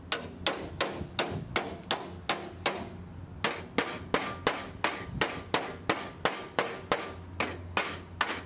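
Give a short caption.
Hammer tapping the edge of a sheet-steel car body panel, folding over a flange that has been slit with relief cuts so it can follow the curve.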